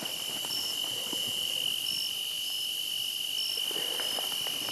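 Insects calling in the grass: a steady, high, unbroken trill, with a second, higher chirp repeating about once a second. A sharp click comes near the end.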